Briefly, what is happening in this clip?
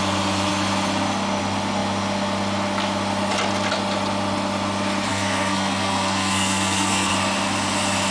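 Demolition excavator's diesel engine running steadily while it works a demolition grab.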